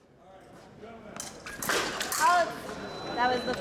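Voices in a large hall, with a few sharp clicks or clacks among them, fading in over the first two seconds.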